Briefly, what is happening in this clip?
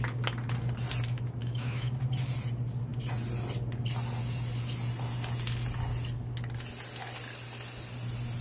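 Aerosol spray can spraying black paint in hisses of varying length.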